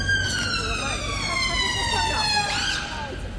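Emergency vehicle siren in wail mode on the street: one long tone that climbs slowly, then slides steadily down in pitch and cuts off about two and a half seconds in.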